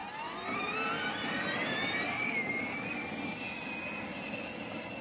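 Electric motor and gearbox of a battery-powered children's ride-on car whining as it speeds up with the pedal held down: the whine rises in pitch over the first two seconds or so, then holds steady. Underneath runs a rolling hiss from the plastic wheels on asphalt.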